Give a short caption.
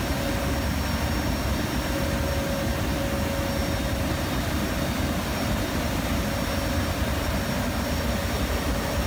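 Steady, loud roar inside a C-130H's cargo hold from its four Allison T56 turboprop engines, mixed with wind rushing past the open rear cargo door, with a steady droning tone running through it.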